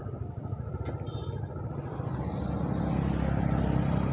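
Sport motorcycle engine running at low road speed, a steady low hum that grows louder through the second half.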